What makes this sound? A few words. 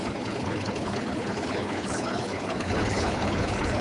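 tractor engine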